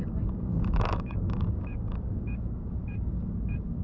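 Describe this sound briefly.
Steady low road and engine rumble inside a moving car's cabin, with a few brief sharp knocks or clicks scattered through it.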